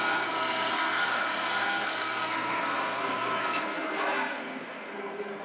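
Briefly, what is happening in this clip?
A turning tool cutting a wood bowl blank spinning on a lathe: a loud hiss of wood being shaved, in uneven passes, over the lathe motor's steady hum.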